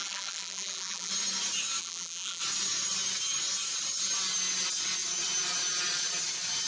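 Electric angle grinder grinding steel fence tubing: a steady grinding rasp with a faint high motor whine.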